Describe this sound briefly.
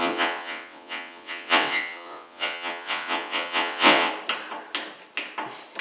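A screwdriver working screws out of a washing machine's steel hinge bracket, making a string of sharp metallic clicks and taps.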